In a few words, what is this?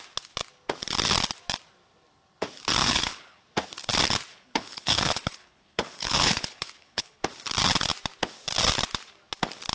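fireworks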